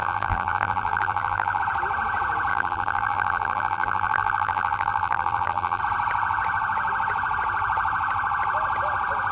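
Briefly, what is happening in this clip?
Police motorcade escort siren sounding in a rapid, steady warble.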